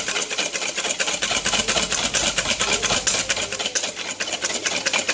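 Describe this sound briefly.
Wire balloon whisk beating a dressing in a large stainless steel bowl, working the oil in: a rapid, continuous clatter of the wires against the metal.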